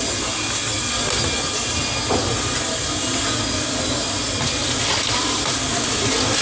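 Light knocks and clicks as a laptop is handled and set down on a workbench, over a steady background hiss. Near the end comes a crinkling rustle of a plastic bubble-wrap sheet being spread out.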